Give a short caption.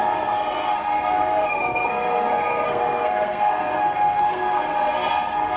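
A bow drawn across a copper object, giving sustained metallic tones at several pitches at once.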